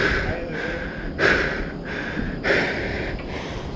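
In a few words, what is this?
breathing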